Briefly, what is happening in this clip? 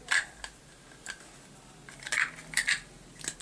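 Plastic parts of an earbuds charging case handled and fitted together: scattered light plastic clicks and taps at irregular intervals.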